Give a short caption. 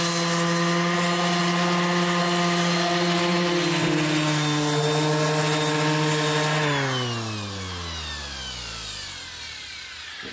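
A Black+Decker random orbital sander starts up and runs steadily while sanding old antifouling paint off a boat hull.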